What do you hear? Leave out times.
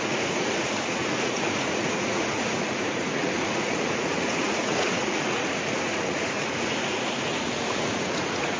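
Steady rushing of flowing water, even and unbroken.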